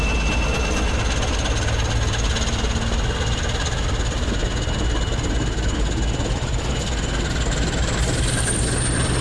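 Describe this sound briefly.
CP 1400-class diesel locomotive pulling away under power and passing close by.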